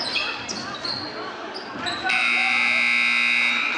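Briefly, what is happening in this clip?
Basketball game sounds in a gymnasium: a ball bouncing, short high sneaker squeaks on the hardwood floor and crowd voices echoing in the hall.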